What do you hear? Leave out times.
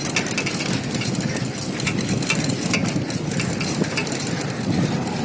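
Bicycle ridden at full speed over a rough road: wind buffeting the phone's microphone in rising and falling gusts, with the tyres rolling on the asphalt and the frame rattling in quick clicks.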